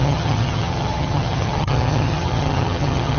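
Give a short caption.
Predator air-cooled V-twin gasoline engine running steadily.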